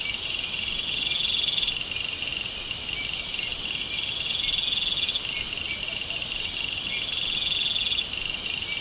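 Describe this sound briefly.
Crickets chirping in a steady, repeating night chorus of high chirps and trills.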